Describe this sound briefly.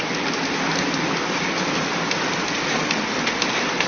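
A bunch of racing bicycles passing close by: tyres hissing on tarmac, with scattered chain and freewheel clicks.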